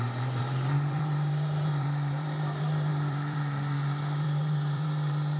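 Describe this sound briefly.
John Deere tractor's diesel engine working hard under full load while pulling a weight-transfer sled.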